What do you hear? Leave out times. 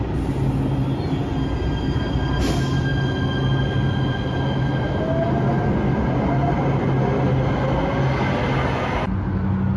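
An LA Metro Kinkisharyo P3010 light-rail train standing at the platform with its doors open, its onboard equipment giving a steady low hum.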